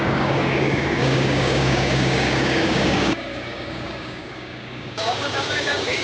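Street traffic: a motor vehicle's engine running close by with road noise and a steady low hum, cutting off abruptly about three seconds in. Quieter street background follows, with voices near the end.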